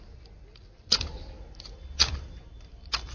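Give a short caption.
Matchstick crackers being struck to light them.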